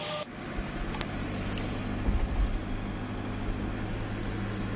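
Steady low drone of a car's engine and road noise heard from inside the moving car.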